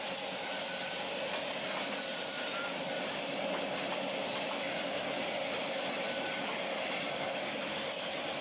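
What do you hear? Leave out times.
Passenger train carriage running along the track, heard from an open window: a steady loud rush of wheel and rattling-coach noise with a faint constant tone.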